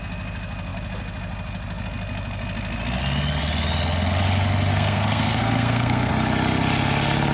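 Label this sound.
diesel engine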